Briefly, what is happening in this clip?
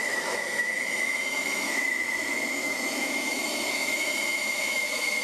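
KM Grand LR-BL570 cordless battery blower running steadily, blowing sawdust off the ground.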